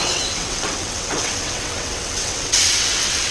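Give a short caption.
Robotic palletizing line for 5-litre water bottles running: a steady low machine hum with scattered light knocks.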